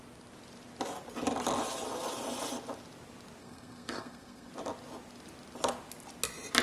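Hands handling scissors and upholstery thread at a wooden desk: a rustle lasting about two seconds, a few scattered light clicks and taps, and a quick run of clicks near the end, over a faint steady hum.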